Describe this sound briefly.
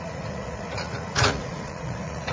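Komatsu PC200 hydraulic excavator's diesel engine running steadily, with a scattering of sharp knocks and clanks as the machine works the ground.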